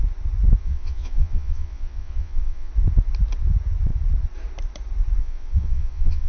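Computer mouse clicking, four quick pairs of clicks, over a loud, uneven low rumble.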